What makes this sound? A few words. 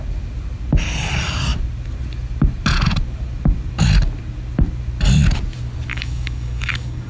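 highlighter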